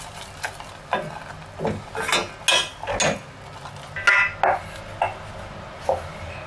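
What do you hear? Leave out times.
Wooden spoon stirring chopped strawberries and sugar in a stainless steel saucepan, knocking against the pan's sides in irregular sharp clicks over a faint steady simmer.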